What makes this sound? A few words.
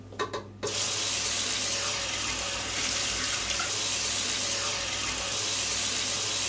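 water tap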